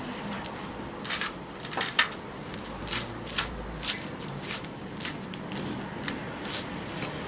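Freshly baked flaky puff pastry crackling as it is handled and pressed by fingers: an irregular run of sharp, crisp crackles.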